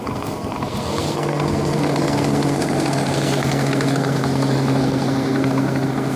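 A boat motor running with a steady hum that grows louder over the first few seconds and then holds.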